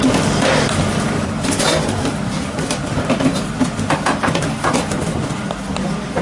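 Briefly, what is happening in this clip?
Irregular light taps and clicks of hands pressing a flour-and-water dough seal around the lid of a metal cooking pot, closing it up so the steam stays in.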